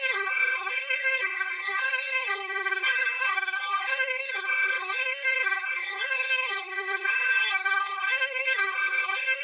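Ambulance two-tone (hi-lo) siren, switching steadily between a high and a low note about twice a second.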